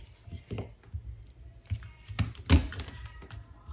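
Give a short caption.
Plastic pieces of a 3x3 puzzle cube clicking and knocking irregularly as they are handled, fitted and pressed into place while the cube is reassembled.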